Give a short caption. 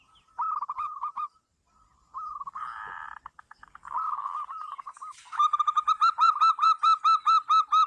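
Zebra dove (perkutut) giving its 'ngerot' (kerot) call.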